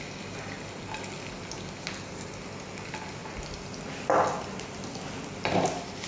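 Chopped garlic frying in hot olive oil in a nonstick pan: a faint, steady sizzle with small crackles, and two louder brief sounds about four and five and a half seconds in.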